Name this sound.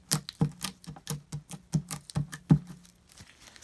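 adhesive tape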